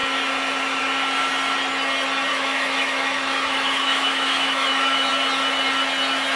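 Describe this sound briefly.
Corded heat gun running steadily, a constant fan hum with a rush of hot air, blowing on carbon fiber vinyl wrap to soften it and activate its glue.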